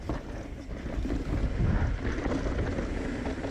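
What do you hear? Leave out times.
Mountain bike descending: a steady rush of wind on the camera microphone.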